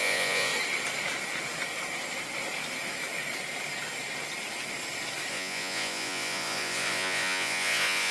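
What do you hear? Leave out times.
Model railway train running on the layout's track: a steady whir of the motor and wheels on the rails.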